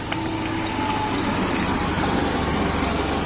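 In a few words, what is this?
vehicle engine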